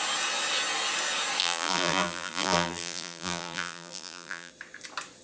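Electric heat gun blowing steadily, warming the adhesive backing of a control-board overlay, then switched off about one and a half seconds in. Two sharp knocks follow, then light clicks and scrapes as a blade pries the overlay off the plastic control board.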